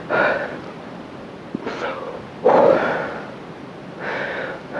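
A woman breathing hard with exertion: about five short, noisy breaths in and out, the sharpest and loudest one about two and a half seconds in.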